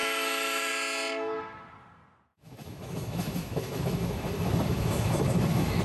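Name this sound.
train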